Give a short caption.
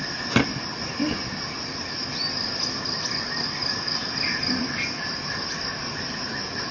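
Crickets chirping steadily in the background, a fast pulsing trill.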